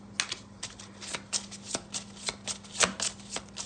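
A deck of zodiac oracle cards being shuffled by hand: a string of quick, irregular card snaps, several a second.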